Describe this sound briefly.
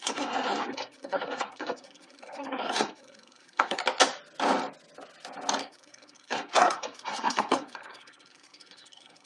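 Plastic lipstick and lip gloss tubes clicking and clattering against a clear acrylic drawer organizer as they are picked out by hand, in several short bursts with pauses between.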